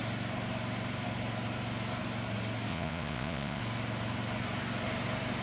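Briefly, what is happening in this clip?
Steady low hum with an even hiss and no distinct events: workbench background noise.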